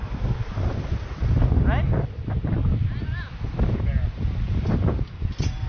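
Wind buffeting the microphone, an irregular low rumble, with short snatches of people talking over it.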